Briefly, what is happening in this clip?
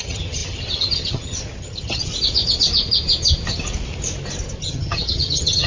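Birds chirping faintly.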